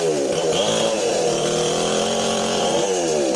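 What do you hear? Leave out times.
MTN 9000 chainsaw engine running steadily.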